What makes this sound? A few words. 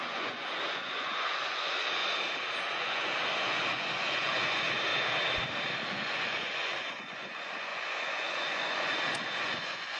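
jet engine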